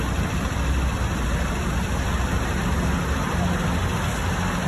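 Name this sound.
traffic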